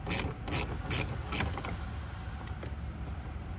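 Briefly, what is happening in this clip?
Hand ratchet wrench clicking as it is worked back and forth to undo a dash-panel bolt.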